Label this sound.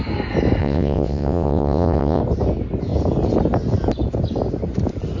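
rooster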